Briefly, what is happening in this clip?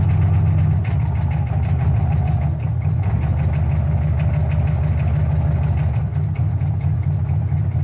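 GM 6.2-litre V8 diesel running on a cold start without its block heater, exhausting through a bed-mounted stack.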